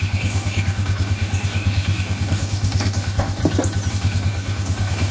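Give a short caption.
Utility vehicle's engine idling steadily with an even, fast low pulse.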